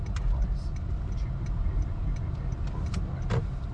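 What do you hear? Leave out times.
Steady low road and tyre rumble inside the cabin of a moving Honda Grace hybrid sedan.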